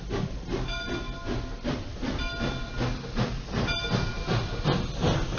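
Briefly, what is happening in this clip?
1912 Canadian Pacific 2-8-0 steam locomotive No. 3716 passing close by under steam, with a rumble and hiss.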